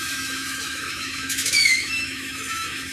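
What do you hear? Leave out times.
Water from a hose spraying and splashing against the steel nose of a diesel locomotive, a steady hiss, over a low hum that pulses evenly.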